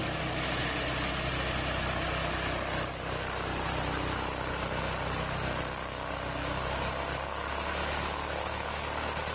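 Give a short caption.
Single-engine Piper light aircraft's piston engine and propeller running at low taxi power, a steady low drone as the plane rolls slowly toward the listener.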